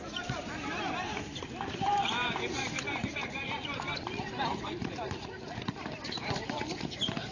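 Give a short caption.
Outdoor basketball game in play: players and onlookers calling out across the court.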